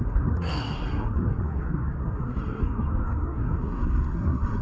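Steady, uneven low rumble of wind buffeting the microphone on open water. A short high whir comes about a second in.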